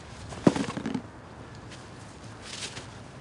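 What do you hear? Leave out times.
A body being pushed down onto a blanket on grass.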